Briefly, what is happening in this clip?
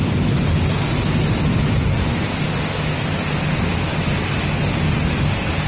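Heavy rain as a steady loud hiss.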